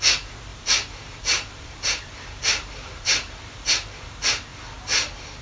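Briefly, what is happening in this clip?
A person doing kapalabhati-style breathing: short, forceful exhales through the nose, each made by pulling the belly in, with the inhale left passive.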